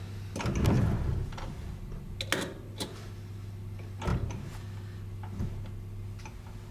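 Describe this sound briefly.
Scattered metal knocks and clicks as a dial test indicator on its holder arm is set up against a lathe-mounted steel backing plate.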